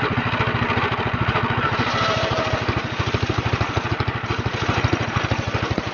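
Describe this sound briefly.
Engine-driven homemade circular sawmill running steadily, its engine firing evenly, with the blade biting into wood in three stretches of harsher, hissing cutting noise.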